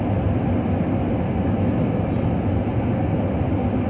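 Steady low rumble of a moving vehicle, with a single sharp click near the end.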